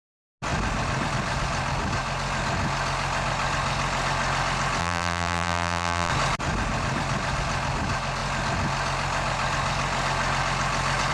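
An engine idling steadily, starting about half a second in, with a brief dropout midway.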